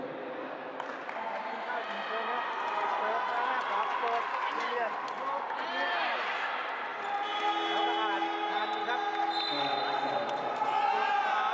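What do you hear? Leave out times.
Sepak takraw rally: sharp knocks of the ball being kicked and struck back and forth, over voices calling and shouting throughout.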